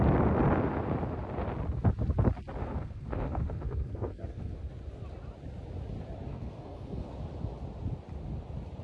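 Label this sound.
wind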